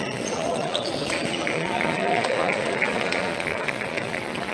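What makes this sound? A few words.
table tennis ball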